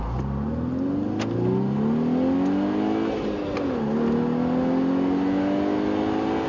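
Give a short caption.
Volkswagen Golf R's 256-horsepower turbocharged four-cylinder engine heard from the cabin, pulling up in pitch under acceleration.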